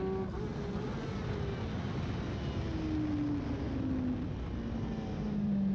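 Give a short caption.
Kawasaki ZX-10R's inline-four engine on a fast track lap, heard from on board.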